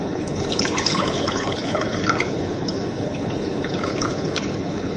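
Water running from a spout into a ceramic mug to fill it: a faint steady trickle with small drips and splashes scattered through it.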